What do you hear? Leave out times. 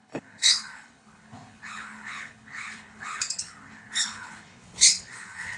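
A flock of rosy-faced lovebirds calling. About a dozen loud, sharp, high chirps come at irregular intervals over softer continuous chattering.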